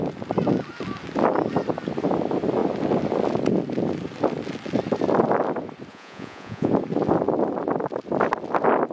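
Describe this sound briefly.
Leafy branches and grass rustling in short, uneven surges, mixed with wind noise.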